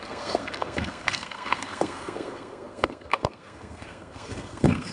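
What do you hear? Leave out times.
Ice hockey skates scraping and carving the ice, with sharp clicks and cracks of sticks and pucks striking.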